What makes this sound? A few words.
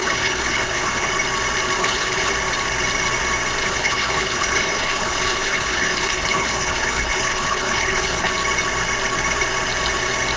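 hum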